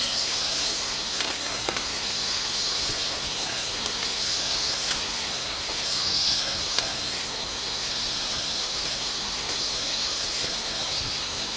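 Rainforest ambience: a steady high-pitched hiss with a few short high chirps from small animals and occasional faint clicks.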